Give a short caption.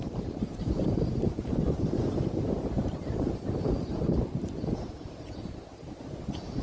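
Wind buffeting an outdoor microphone.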